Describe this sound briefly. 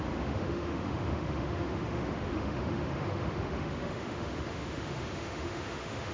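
Steady rushing of a small stream flowing over rocks, an even wash of water noise.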